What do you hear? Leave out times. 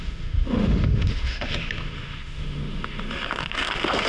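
Domestic cat purring steadily, close up, while it is stroked: a low rhythmic rumble, the sign of a relaxed, content cat.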